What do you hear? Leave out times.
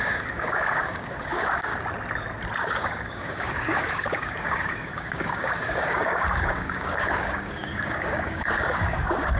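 Small waves lapping and splashing against a rocky riverbank.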